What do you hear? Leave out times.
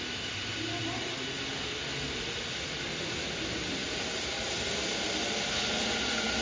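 Yokohama Minatomirai Railway Y500 series electric train pulling out of the station, its inverter-driven traction motors whining in slowly rising tones as it picks up speed. The running noise grows steadily louder.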